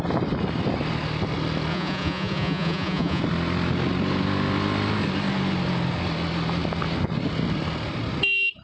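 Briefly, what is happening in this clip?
KTM Duke 250's single-cylinder engine running on the move, its note rising and falling gently a few times, with wind and road noise on the microphone.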